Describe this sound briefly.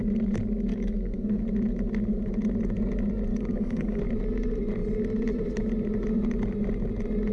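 A small motor running steadily while riding, its whine sliding up and down in pitch with speed, over a constant hum, with frequent rattling clicks from bumps in the paving.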